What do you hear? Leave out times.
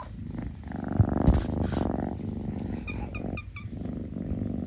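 Kitten purring steadily while being stroked.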